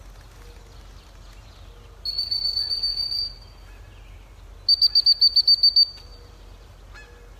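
Dog training whistle: one long steady blast, then about a second and a half later a quick series of about ten short, louder toots at the same high pitch. A goose-like honk starts right at the end.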